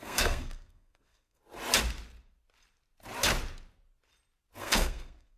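Long two-handed ice saws cutting through lake ice in unison, four rasping strokes about a second and a half apart, each starting sharply and fading within half a second, in a steady work rhythm.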